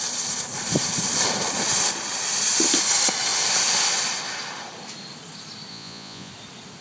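Smoke ball's fuse sputtering as it burns, then the smoke ball venting smoke with a loud hiss that dies down after about four and a half seconds to a faint steady hiss, with a few small pops along the way. The fuse was lit electrically by a thin copper wire shorted across a 12-volt battery charger.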